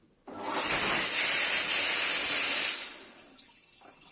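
Rotary drum filter's high-pressure cleaning pump firing its spray bar onto the drum screen: a loud spray of water that starts suddenly about half a second in, runs for about two and a half seconds, then dies away. The manual clean cycle is working.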